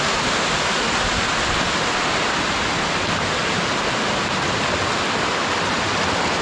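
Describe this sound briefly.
Steady rush of a small stream issuing from a cave resurgence and cascading over mossy rocks.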